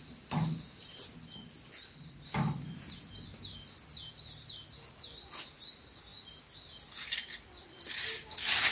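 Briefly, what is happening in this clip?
Small birds chirping again and again.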